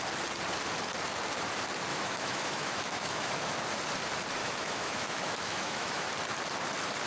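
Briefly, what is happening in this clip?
Heavy rain falling steadily: a dense, even hiss of drops that never lets up.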